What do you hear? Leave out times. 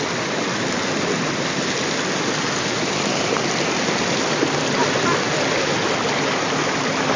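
Heavy rain falling in a steady downpour, an even hiss.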